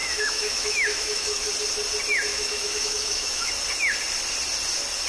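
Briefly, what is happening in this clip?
Rainforest dawn ambience: a steady high drone of cicadas and crickets.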